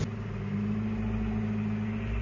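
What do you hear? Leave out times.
Fishing boat's engine running steadily, a loud low hum.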